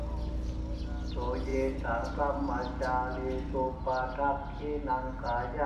Soundscapes > Urban
Recording of a Buddhist monk speaking in Chiang Khong, Thailand. Calm voice, spiritual tone, with occasional background temple sounds.